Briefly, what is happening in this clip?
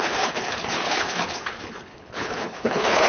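Plastic wrapping crinkling and a fabric carrying bag rustling as a tripod is pulled out of the bag.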